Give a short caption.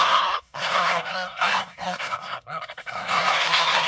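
Large waterfowl honking, several overlapping calls at once.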